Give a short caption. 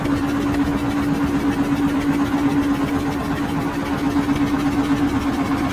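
Motorboat engine running steadily, a constant hum with a fast, even chugging beat, over a wash of water and wind noise.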